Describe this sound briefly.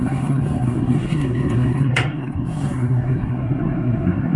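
A steady low mechanical hum and rumble.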